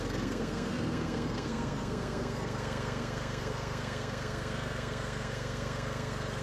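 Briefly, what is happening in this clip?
Craftsman 48-inch riding lawn mower engine running steadily while the mower drives over the lawn.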